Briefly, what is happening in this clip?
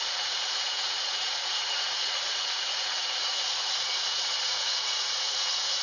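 Large vertical band saw running and ripping a timber plank fed along its table, a steady, high-pitched whine and hiss from the blade cutting through the wood.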